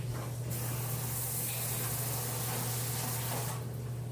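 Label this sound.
hum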